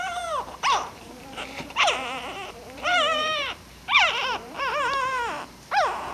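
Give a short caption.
A litter of newborn puppies whimpering and squealing.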